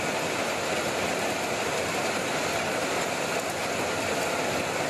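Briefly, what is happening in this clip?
Heavy rain falling on a corrugated metal roof: a loud, steady hiss.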